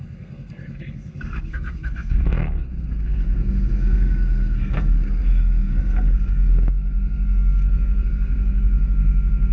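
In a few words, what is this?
off-road vehicle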